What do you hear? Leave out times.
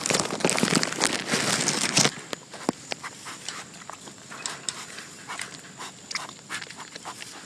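A goat eating Cheerios from a hand, its muzzle close to the microphone.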